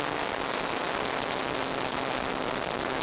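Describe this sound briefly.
Model airplane's motor and propeller heard from on board over a steady rush of wind, the motor tone stepping down and up in pitch several times as the throttle changes.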